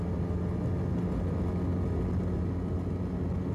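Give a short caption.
BMW maxi scooter's engine and exhaust while riding.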